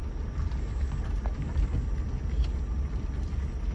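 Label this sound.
vehicle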